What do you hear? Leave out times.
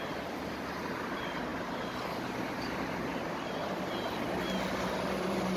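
City street traffic noise.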